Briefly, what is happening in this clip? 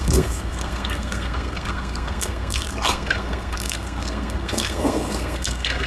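Close-up eating sounds: scattered soft, wet clicks and smacks of chewing chow mein noodles, with slurping and sips from a cup.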